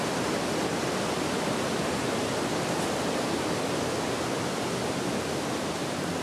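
Mountain river in a rocky gorge rushing and churning over small waterfalls: a steady, unbroken rush of water.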